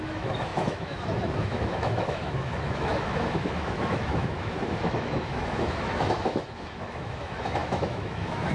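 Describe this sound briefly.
MEMU passenger train running at speed, heard at an open doorway.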